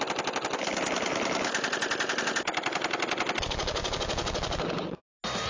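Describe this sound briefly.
Light machine gun firing long, rapid bursts of automatic fire, shots following each other too fast to count.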